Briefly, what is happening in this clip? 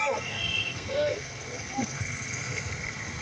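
Busy street-market ambience: background voices talking and calling out over a steady hum of road traffic.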